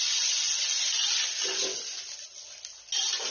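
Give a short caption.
Hot oil sizzling in a pan as fried brinjal pieces are lifted out with a metal spatula.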